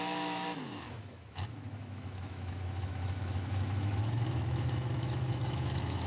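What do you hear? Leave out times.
A competition pulling vehicle's engine at full power through a pull: a loud, high engine note that climbs as the run gets going, wavers briefly, holds.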